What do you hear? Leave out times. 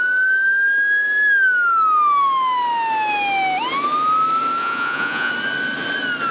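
Emergency siren wailing in a slow wail pattern.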